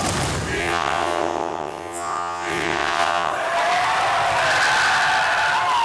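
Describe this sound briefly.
A team of boys shouting a huddle chant together, many voices yelling at once, loud throughout.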